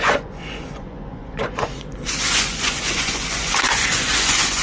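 Thin plastic shopping bag rustling and crinkling as a hand rummages inside it, starting about two seconds in and loudest near the end, after a few soft handling sounds.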